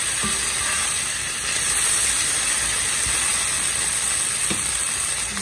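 Chopped shallots, ginger and tomato sizzling in a little oil in a stainless steel pan, a steady hiss, with a few light knocks of tongs against the pan.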